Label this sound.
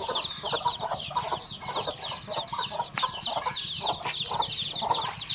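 chickens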